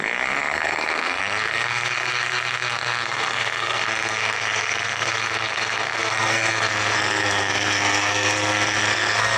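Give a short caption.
Cox .049 model engine run as a diesel, turning a mini generator steadily.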